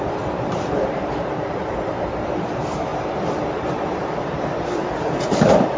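A single heavy thump near the end as a heavy cardboard box is set down, over steady outdoor background noise.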